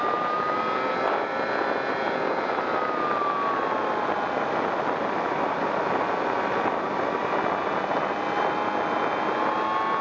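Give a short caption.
Skywalker model plane's 910kv brushless electric motor and propeller whining, its pitch rising and falling several times, over loud wind rush on the onboard camera's microphone.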